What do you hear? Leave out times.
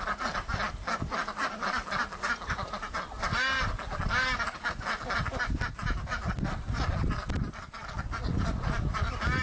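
A flock of domestic ducks quacking and chattering continuously, many calls overlapping.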